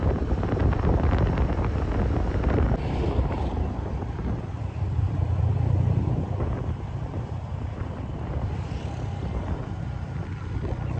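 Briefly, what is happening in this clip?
Wind buffeting the phone's microphone over the low rumble of a motorcycle riding through traffic, heard from the pillion seat.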